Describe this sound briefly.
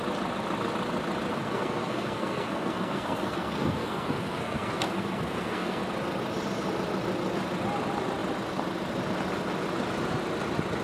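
A truck's engine idling steadily.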